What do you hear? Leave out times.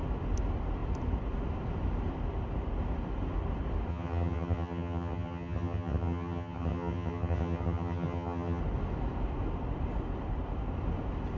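Steady road noise of a car driving at speed: a continuous deep rumble of tyres and engine.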